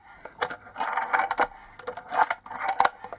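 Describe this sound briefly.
Screw-type knockout punch being tightened with locking pliers, its cutting edge working through the plastic wall of a junction box: bursts of creaking and scraping with sharp metallic clicks between them, over several strokes of the pliers.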